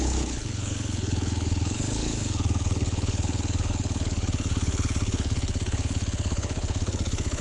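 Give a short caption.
Kawasaki KLX230's single-cylinder engine running while the bike is ridden.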